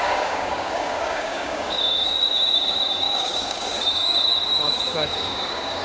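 A steady, high-pitched whistle held for about two seconds, broken briefly and then held again for about two more, over loud crowd noise in a sports hall. Voices shout near the end.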